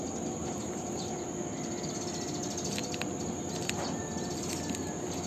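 Steady background hiss with a few faint clicks as the metal flap clasp of a leather sling bag is worked open by hand.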